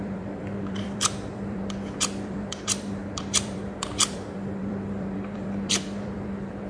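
Short, irregular scrapes of a striker against a fire-starter rod, about nine quick strokes, as someone tries to strike sparks.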